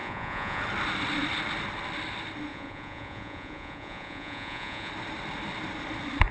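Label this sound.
wind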